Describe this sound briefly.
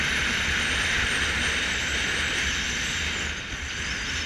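Motorcycle riding along a road, heard from the bike: steady engine and rushing wind and road noise.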